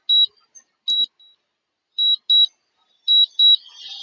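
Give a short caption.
Drone remote controller's low-battery warning.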